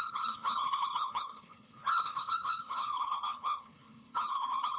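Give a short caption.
Zebra dove (perkutut) singing shrilly in three bursts of rapid staccato cooing notes.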